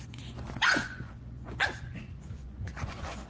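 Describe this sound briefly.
A pug barking and vocalizing in short bursts.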